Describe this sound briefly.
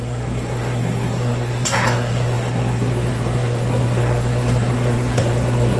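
Aluminum parts clinking as they are set on an aluminum plate.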